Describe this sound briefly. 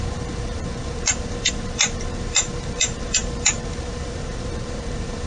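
About ten light, sharp clicks at uneven intervals, the small plastic sounds of a syringe and medication vial being handled while a dose is drawn up.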